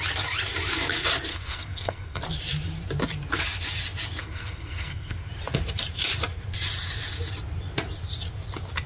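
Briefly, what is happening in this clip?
Paper rustling and sliding as the dyed pages and cardstock tags of a handmade junk journal are handled, pulled out and turned.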